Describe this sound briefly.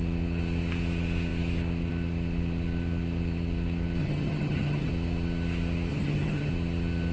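Steady low electrical hum, an even stack of droning tones with no change in level.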